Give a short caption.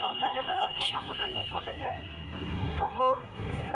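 A man's voice calling out through a handheld megaphone over steady street traffic.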